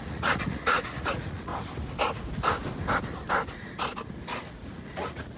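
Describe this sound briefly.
Black Labrador retriever panting hard while working through deep snow.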